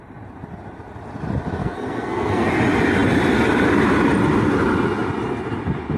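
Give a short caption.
TEM18DM diesel-electric shunting locomotive running light, with no train, passing close by.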